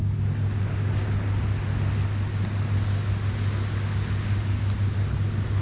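Surf washing on the beach over a steady low rumble of wind on the microphone, the wash of the waves swelling a little in the middle.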